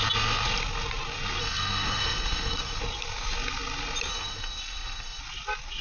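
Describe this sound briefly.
Road and traffic noise with a hiss of rain, picked up by a camera on a motorcycle riding in the rain. A few sharp taps stand out.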